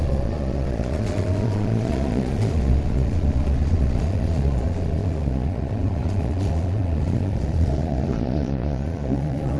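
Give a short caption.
Scania K230UB single-deck city bus heard from inside the cabin while moving: its diesel engine runs, rising and falling in pitch as it pulls away and eases off.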